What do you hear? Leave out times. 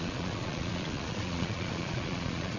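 Steady hiss of heavy rain and rushing water.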